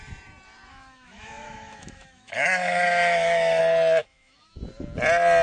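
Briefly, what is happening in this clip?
Several sheep bleating again and again, calls overlapping.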